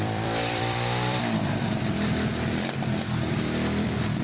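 125cc pitbike engine revved once, its pitch rising for about a second and a half before falling back, then running steadily at a low speed.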